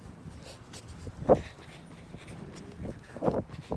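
A dog barking: one sharp bark about one and a half seconds in, then a few shorter ones near the end.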